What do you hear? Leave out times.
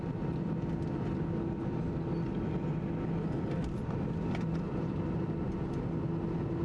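Airbus A320 jet engines heard from inside the cabin over the wing, running with a steady low hum and constant whine while the aircraft taxis.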